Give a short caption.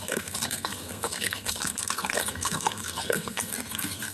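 Doberman pinscher eating wet meat and rice.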